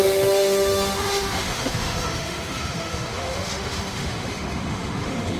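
Brushless electric motor of a 6S RC speedboat whining steadily at high speed, loud at first and then fainter as the boat runs away, with a brief dip in pitch past the middle. Wind rumbles on the microphone throughout.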